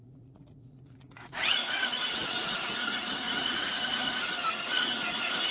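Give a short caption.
Electric rotary polisher running with a steady high whine as its foam pad buffs plexiglass toward a clear, glass-like finish after wet-sanding.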